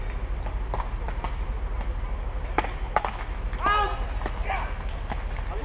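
Beach tennis paddles striking the ball: two sharp hits in quick succession about two and a half seconds in, then a voice calls out briefly. A steady low rumble sits underneath throughout.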